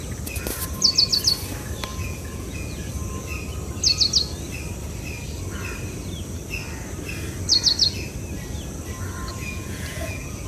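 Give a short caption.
Birds calling at dawn over a low steady background hum.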